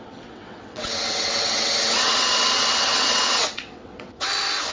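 Cordless drill running for about two and a half seconds, starting about a second in, drilling a hole through the plastic of a MagSafe 1 adapter's cable connector; a short burst follows near the end.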